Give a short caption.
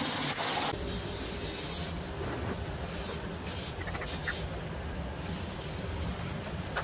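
Harsh abrasive rasping of tractor-tire rubber, as when a damaged tire is buffed before patching, broken by several abrupt gaps.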